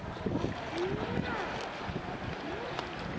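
Wind buffeting the microphone in a steady low rumble, with faint voices in the background.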